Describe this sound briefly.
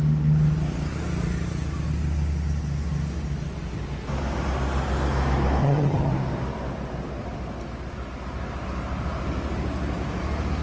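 Road traffic.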